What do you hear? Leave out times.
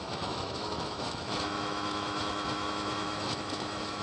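Yamaha RX King's 135 cc two-stroke single-cylinder engine pulling under way.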